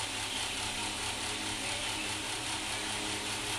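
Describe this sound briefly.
Oil sizzling steadily as fritters deep-fry in a kadai, over a steady electric hum.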